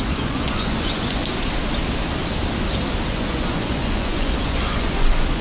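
Outdoor ambience: scattered short bird chirps over a steady low rumble and hiss.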